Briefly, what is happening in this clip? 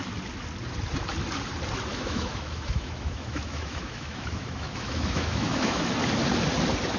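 Ocean waves surging and splashing against jetty rocks, with wind buffeting the microphone.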